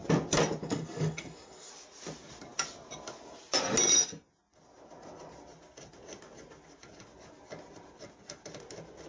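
Metal hand tools and turbocharger parts clinking and scraping against each other and the steel bench as an oil-feed fitting is unbolted with a spanner. A few sharp clinks near the start and a louder clatter about four seconds in, then faint scraping with small ticks.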